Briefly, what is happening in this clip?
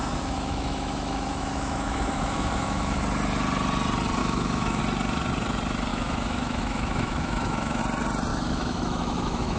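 The MDL Power Up log splitter's small single-cylinder engine running steadily, with a few short sharp knocks as logs are worked on the splitter.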